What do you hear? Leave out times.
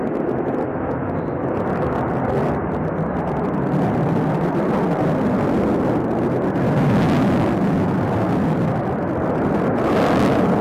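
Sukhoi Su-35 fighter jet's twin turbofan engines running at high power through a takeoff and flypast.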